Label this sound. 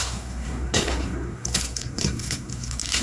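card pack wrapper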